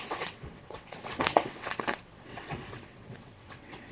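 Cigarette and tobacco packs being rummaged through and handled: faint, scattered crinkling and rustling of their wrapping, with a few light clicks.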